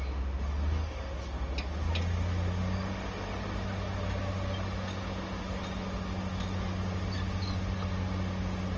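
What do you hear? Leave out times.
Heavy diesel engine of earthmoving machinery running steadily.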